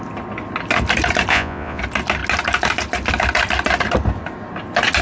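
Wire whisk beating egg and softened cream cheese in a bowl, the wires clicking rapidly against the bowl's sides. It runs for about three seconds, stops, then briefly starts again near the end.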